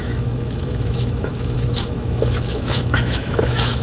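Soft, faint squishing and tearing of seitan dough as hands pull off a portion and squeeze it into shape on a floured wooden board, with scattered small ticks over a low steady hum.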